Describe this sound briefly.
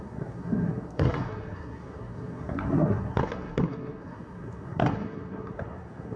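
Aerial firework shells bursting.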